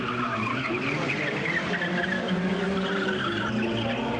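Car driven hard through tight turns around cones, its tyres squealing and its engine running under load.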